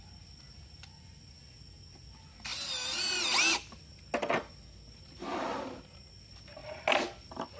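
Cordless drill driving a screw through a concealed hinge into a plywood cabinet door: one loud run of the motor of about a second, its pitch bending as the screw bites, followed by a few shorter bursts.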